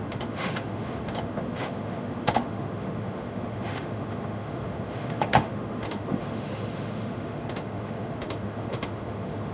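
Computer mouse clicking, about a dozen short clicks, single and in quick pairs, spaced unevenly over a faint steady background hum.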